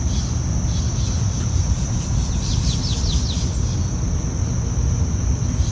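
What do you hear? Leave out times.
Outdoor ambience: a steady high-pitched insect drone throughout, over a low background rumble, with a few brief bird chirps scattered through.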